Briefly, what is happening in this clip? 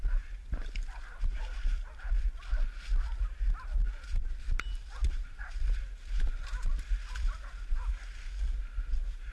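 Footsteps crunching through dry fallen leaves at a steady walking pace, with rumble and knocks from the handheld or worn microphone.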